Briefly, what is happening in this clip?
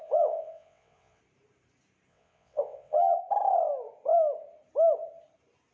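Local Javanese spotted dove (derkuku) cooing in two phrases.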